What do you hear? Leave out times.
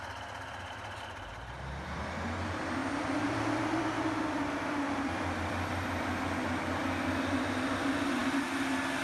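ScotRail Class 156 diesel multiple unit pulling away.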